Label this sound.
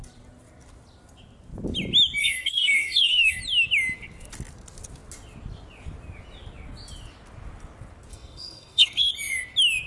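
songbird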